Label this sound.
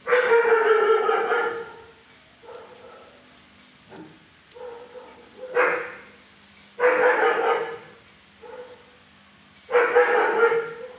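dog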